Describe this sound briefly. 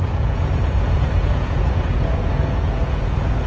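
Steady low rumble of idling diesel semi-truck engines.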